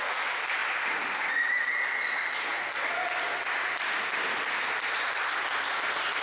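Audience applauding steadily, with a couple of short pitched calls over the clapping.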